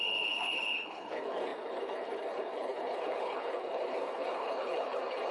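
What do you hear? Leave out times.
Gauge 1 model diesel locomotive running on its track.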